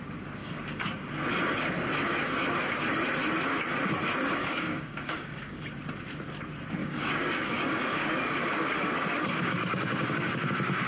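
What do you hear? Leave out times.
Vintage motorcycle engine running with a rapid, even exhaust beat.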